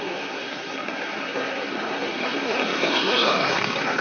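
A group of young people talking at once outdoors, their voices overlapping, with a vehicle engine running underneath and growing louder in the second half.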